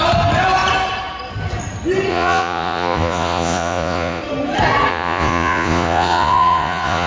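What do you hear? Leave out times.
A basketball dribbled and bouncing on a wooden sports hall floor, the thuds echoing in the large hall. Players and spectators shout indistinctly throughout.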